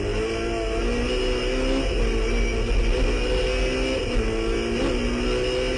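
Peugeot 106 Rally Cup car's four-cylinder engine pulling hard at high revs, heard from inside the stripped cabin, with road noise underneath. The pitch climbs and then dips back several times as the driver changes gear.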